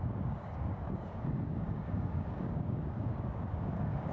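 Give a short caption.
Steady low outdoor rumble.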